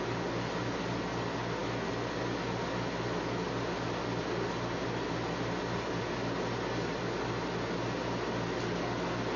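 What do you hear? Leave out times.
Steady background hum with an even hiss, unchanging throughout, with no distinct knocks or clicks.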